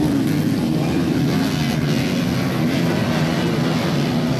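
Several grasstrack racing motorcycles running together on a dirt track, their engine notes overlapping in a loud, steady drone.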